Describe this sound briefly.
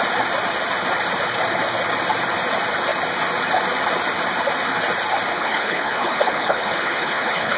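Small garden pondless waterfall: water splashing steadily down several stacked rock ledges and running over stones below.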